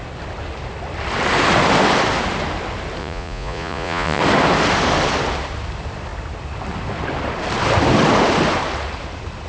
Jinning Township, Kinmen County - the waves
Sound of the waves
Zoom H2n MS+XY